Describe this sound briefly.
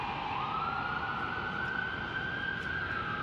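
Emergency vehicle siren sounding in a wail pattern.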